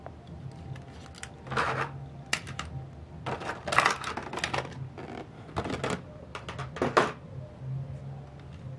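Diecast model cars and their packaging being handled: several short bursts of clicks, knocks and rustles, the loudest about three and a half seconds in.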